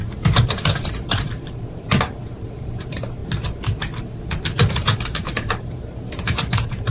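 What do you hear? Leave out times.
Computer keyboard typing: irregular runs of keystrokes separated by short pauses.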